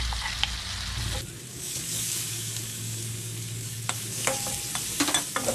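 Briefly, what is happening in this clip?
Chopped chillies and garlic sizzling in hot oil in a metal wok, stirred with a spatula that scrapes and taps against the pan.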